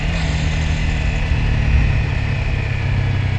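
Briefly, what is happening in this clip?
Honda CB300F's single-cylinder engine heard from the rider's seat under way, its pitch climbing and dropping back several times as it goes through the gears.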